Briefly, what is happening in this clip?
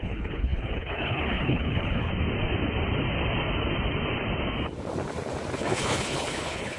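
Nor'easter storm surf breaking over shoreline rocks at high tide: a steady, muffled roar of water with wind buffeting the microphone.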